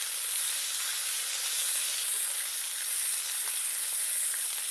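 Thin strips of lamb and slices of halloumi sizzling steadily in olive oil on a very hot grill plate.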